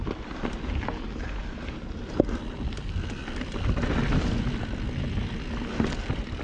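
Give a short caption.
Norco Sight A2 mountain bike ridden along a rocky dirt single track: wind rumbling on the camera microphone, with tyre noise and frequent rattling clicks and knocks from the bike over rough ground.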